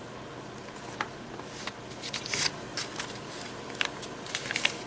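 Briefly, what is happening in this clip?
A sheet of origami paper being folded and creased by hand: crinkling and rustling, with many short, sharp scratches as fingers run along the creases, in bursts with short pauses between.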